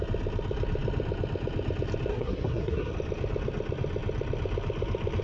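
Small engine mounted on a fishing boat's stern, running steadily with a fast, even beat of about a dozen pulses a second.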